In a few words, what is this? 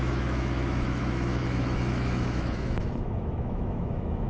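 truck road noise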